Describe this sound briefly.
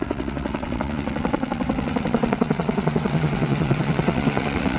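Hiller UH-12 helicopter approaching and coming in low.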